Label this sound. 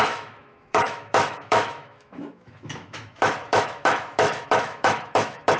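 mallet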